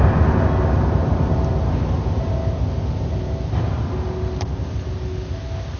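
Dark film-score drone: a deep rumble that fades slowly, with faint held tones above it.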